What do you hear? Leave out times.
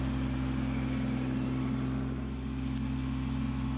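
Kubota LX2610 compact tractor's three-cylinder diesel engine running steadily as it works the front-loader grapple into the ground at a stump.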